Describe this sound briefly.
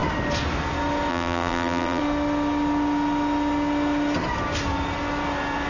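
Putzmeister 56Z truck-mounted concrete boom pump running under load.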